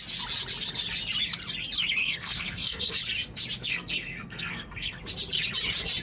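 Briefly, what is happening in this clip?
Cockatiels chirping and chattering in a dense, continuous stream of short calls, with a few brief pauses.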